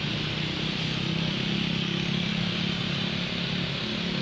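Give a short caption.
Passenger train running across an elevated railway bridge: a steady rumble and hiss mixed with street traffic.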